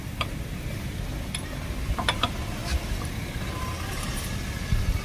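A wheel spanner working a car's lug nuts: a few scattered, sharp metallic clicks over a low rumble.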